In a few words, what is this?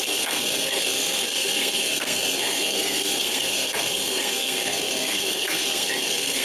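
servo motor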